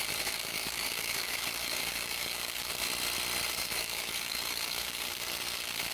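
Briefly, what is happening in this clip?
Milwaukee M18 Fuel impact driver hammering steadily as it drills a 1/2-inch multi-purpose bit into a concrete paver. Its rotational impact mechanism has taken over, so the bit is advancing slowly.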